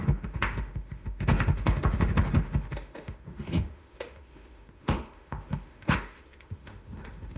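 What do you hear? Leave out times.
A pointed metal tool gouging and scraping at a toilet cubicle partition wall.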